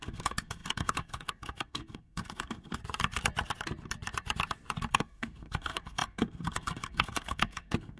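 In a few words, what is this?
clicking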